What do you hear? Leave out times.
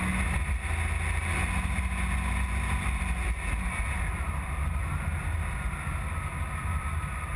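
Freshly rebuilt 3.4-litre V6 of a 1994 Chevrolet Camaro running steadily as the car drives along, heard from the front of the hood.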